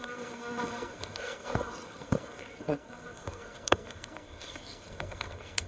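A flying insect buzzing close by: a steady hum for the first two or three seconds that then fades, with a few scattered sharp clicks and rustles.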